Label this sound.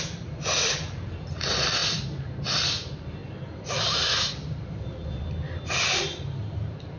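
sniffing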